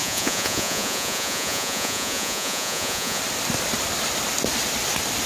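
A few light footsteps or knocks in the second half, the sharpest about two-thirds of the way in, over a steady outdoor hiss.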